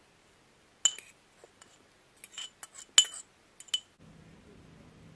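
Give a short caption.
Metal fork clinking against a small glass bowl as wild blueberries are pushed out of it.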